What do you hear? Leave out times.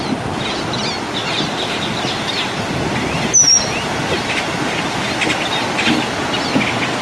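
Male red-winged blackbird giving a few short, high calls, well spaced, over steady background noise.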